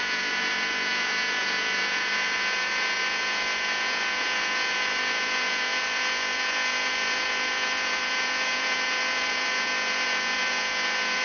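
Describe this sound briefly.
Radio-controlled model helicopter's motor and rotor drive spooling up, heard close up from under the fuselage.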